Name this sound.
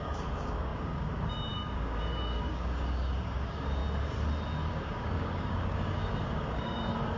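truck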